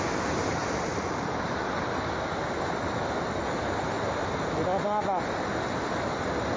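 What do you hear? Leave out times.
Steady rushing of river water pouring over a concrete weir, a strong current.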